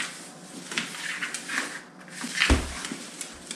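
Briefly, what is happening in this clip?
Fabric helmet storage bags rustling as a helmet is slipped into a cloth sack and handled, over a low steady hum. A few sharp knocks cut through.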